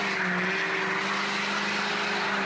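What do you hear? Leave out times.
Ford F-250 6.7 Powerstroke diesel pickup accelerating hard under full throttle.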